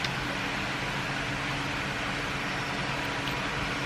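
Steady low drone of construction machinery running, with a faint even hum.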